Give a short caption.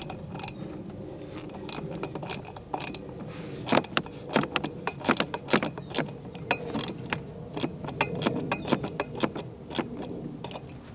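Hand ratchet clicking in quick runs as a hose clamp on the silicone intake coupler is tightened, with scattered metal clicks and a few knocks from handling the tool and clamp.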